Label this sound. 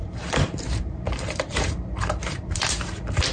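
slime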